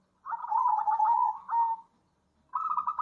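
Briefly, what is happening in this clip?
Zebra doves (perkutut) cooing in short repeated phrases, one after another.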